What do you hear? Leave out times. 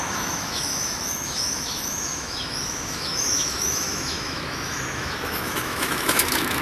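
Street ambience: cars pass by.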